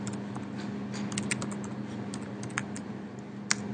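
Computer keyboard typing: a run of light key clicks as a short command is keyed in, ending with a sharper single keystroke near the end, over a steady low hum.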